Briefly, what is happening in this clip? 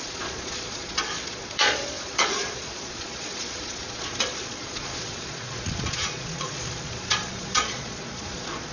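Sliced bell peppers and onions sizzling on a hot Blackstone steel griddle, with a metal spatula clacking and scraping on the griddle top as they are stirred.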